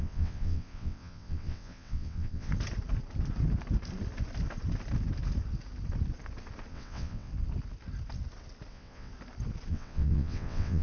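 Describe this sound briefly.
Mountain bike riding fast down a dirt singletrack: tyres rumbling over the dirt with quick irregular knocks and rattles of the bike over bumps, and wind buffeting the helmet-mounted microphone.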